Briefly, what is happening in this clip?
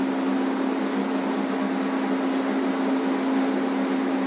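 Paint spray booth's ventilation running with a steady droning hum.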